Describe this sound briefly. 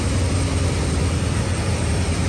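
Bank of large containerized generator sets at a power plant running: a loud, steady drone with a strong low hum.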